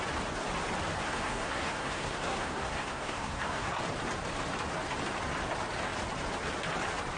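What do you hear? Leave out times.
Heavy rain falling steadily, with many sharp individual drop impacts scattered through the hiss.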